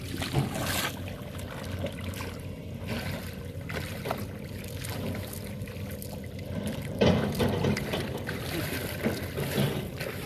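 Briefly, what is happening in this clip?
Shallow river water splashing and trickling as a cast net is lifted, shaken and gathered up in the water.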